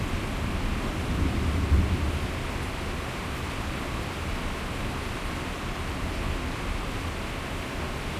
It is night and a storm is approaching the shore, several distant thunders.
distant, Talamanca, coast, thunders, night, wind